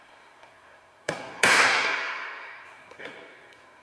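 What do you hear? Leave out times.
Hands working on car door trim, with scattered taps and clicks of plastic and metal.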